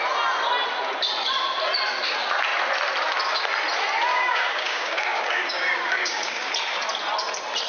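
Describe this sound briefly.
A basketball bouncing on a hardwood court amid calling voices of players and spectators, all echoing in a large indoor hall.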